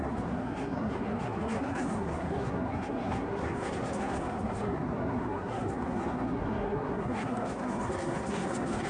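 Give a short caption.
Two Belgian Tervuren dogs vocalising and breathing as they play-fight and court.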